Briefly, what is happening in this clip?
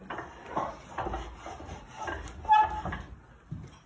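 Steel pipe jig being fitted into a lathe's tool-rest holder: metal-on-metal handling clatter and clinks.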